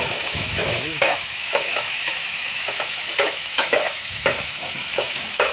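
Sliced meat with garlic and chili sizzling in hot oil in a nonstick frying pan while a spatula stirs it. The spatula scrapes the pan in short strokes about twice a second over a steady sizzle.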